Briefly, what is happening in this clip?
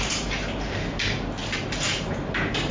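Lockout-tagout gear being handled and taken off a valve: irregular metal clicks and clinks of padlock shackles and a steel lockout hasp.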